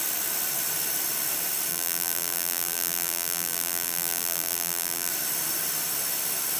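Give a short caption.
2000-watt air-cooled DenaliWeld Jet handheld laser welder with wire feed running a long continuous seam weld on thin stainless steel: a steady, unbroken hiss with a faint hum in it.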